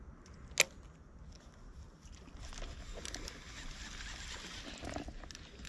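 Shimano Calcutta Conquest baitcasting reel: a sharp click a little under a second in, then for a few seconds the spool spinning as line pays out on a cast.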